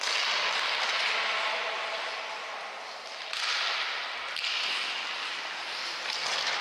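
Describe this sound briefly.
Ice rink ambience: indistinct voices echoing around the arena.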